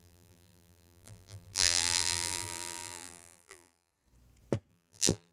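Cordless drill-driver spinning for about a second and a half as it backs out a laptop heatsink screw. Its whine holds steady, then drops in pitch as the motor winds down. Two sharp clicks follow in quick succession near the end.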